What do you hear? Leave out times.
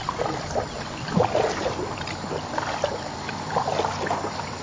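Canoe being paddled: irregular splashes and drips from the paddle, with small knocks against the hull, over a steady low hum of highway traffic.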